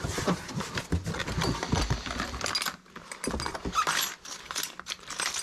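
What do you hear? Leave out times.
Handling noise from rummaging through cardboard boxes and a plastic basket of kitchen utensils: rustling with irregular clicks, clinks and knocks.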